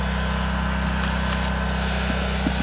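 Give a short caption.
Portable generator engine running steadily, a constant low drone, as it supplies power to an oxalic acid vaporizer rig along with an air compressor.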